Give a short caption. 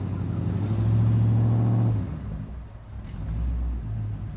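Electric motor and gearing of a scale RC rock crawler whining in stop-start bursts as it creeps over rocks and up a slope.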